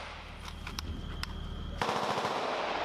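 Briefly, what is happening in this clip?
Rapid automatic gunfire with sharp single shots.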